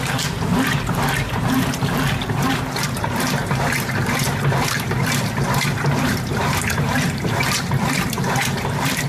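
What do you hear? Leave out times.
Belt-drive Whirlpool top-load washer agitating.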